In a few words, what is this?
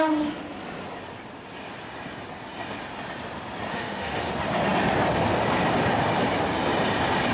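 train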